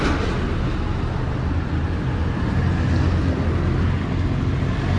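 Suzuki Smash 115's single-cylinder four-stroke engine, freshly fitted with a 57 mm big-bore cylinder, idling steadily while it warms up.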